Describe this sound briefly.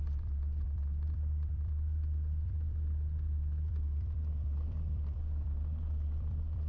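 Toyota Land Cruiser driving through a shallow river crossing, heard as a steady, heavy low rumble of engine and drivetrain with no change in level as it crosses.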